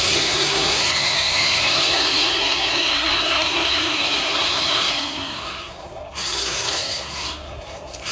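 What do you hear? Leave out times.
Electric motors of a Huina radio-controlled toy excavator whining as the boom, arm and bucket move, the pitch stepping up and down with each movement and pausing briefly between them.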